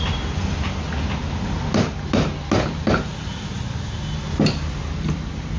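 Sharp knocks from workshop handwork on a starter motor: four in quick succession about one and a half seconds in, then a fifth a second and a half later, over a steady low hum.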